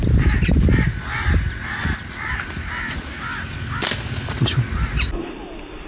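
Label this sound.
crow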